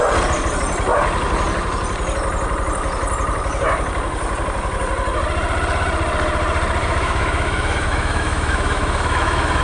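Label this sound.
motorcycle engine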